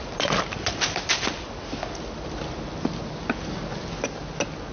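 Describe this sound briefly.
A big axe hewing a wooden spoon blank held upright on a chopping stump.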